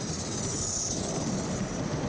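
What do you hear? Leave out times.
Large-scale model Southern Pacific Daylight steam locomotive and its passenger cars rolling close past, the wheels clattering and clicking over the track.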